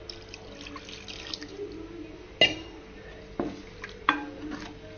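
Wooden spoon stirring thin, watery tamarind curry in a pot: soft liquid sloshing, with three sharp knocks of the spoon against the pot in the second half.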